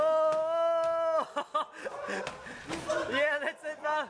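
A long drawn-out "ohhh" exclamation at one steady pitch, held for about a second and a half, followed by short bursts of laughter near the end.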